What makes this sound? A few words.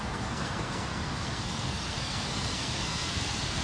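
ambient noise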